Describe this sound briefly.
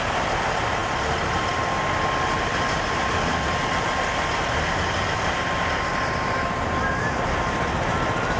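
Steady rumble of idling diesel semi-truck engines, unbroken throughout.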